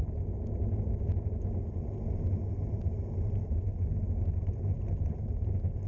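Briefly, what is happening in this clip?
Steady low rumble of wind buffeting the microphone and wide gravel tyres (Panaracer GravelKing SK 700x43) rolling fast over a rough dirt road, with scattered small clicks and rattles from the bike over the bumps.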